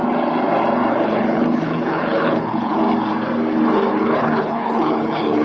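Consolidated PBY-5A Catalina's two radial engines running at high power, a steady propeller drone.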